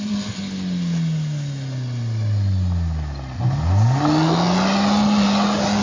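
BMW E36 3 Series sedan's engine held at high revs while spinning on gravel; the revs fall away over about three seconds, then it is revved quickly back up and held, with loose gravel spraying from the spinning wheels, louder after the revs climb again.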